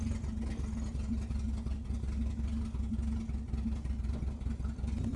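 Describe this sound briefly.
VW Gol 'quadrado' engine running at idle just after a cold-morning start, heard from inside the cabin. The idle speed shifts a couple of times as the engine settles.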